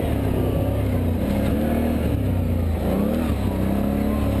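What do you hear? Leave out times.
Can-Am Renegade ATV's V-twin engine revving up and down as it rides a dirt trail.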